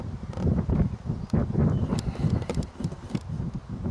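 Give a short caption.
Uneven low rumbling buffeting on the microphone, with about half a dozen sharp clicks scattered through it.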